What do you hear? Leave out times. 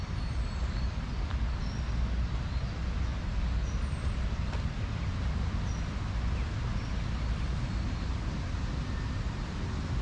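Outdoor ambience.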